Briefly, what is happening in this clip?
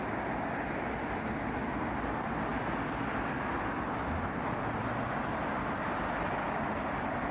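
Steady noise of heavy road traffic from a busy multi-lane highway, dense and unbroken, with no single vehicle standing out.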